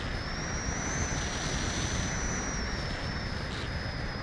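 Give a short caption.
Wind rushing over the microphone of a keychain camera carried on a Cularis RC glider in flight, a steady heavy rumble.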